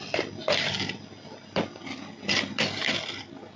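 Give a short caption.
Metal spoon stirring a dry flour mix in a glass bowl: about nine short, irregular scrapes and clinks of the spoon against the glass.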